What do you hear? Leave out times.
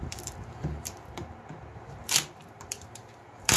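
Rotted wooden trowel handle being pried and split off its steel tang with a screwdriver in a bench vise: irregular cracking, scraping and splintering of old wood against steel, with a handful of sharp, louder knocks.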